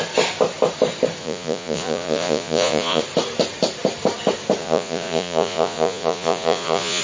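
Marker pen on a whiteboard drawing a quick run of short tick strokes, about five a second, each a brief squeak. The strokes stop near the end.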